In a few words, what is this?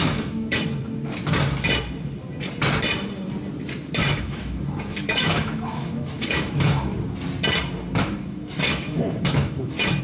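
metal clinking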